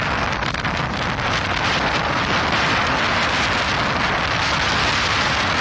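Heavy sandstorm wind buffeting the microphone: a loud, steady rush of noise.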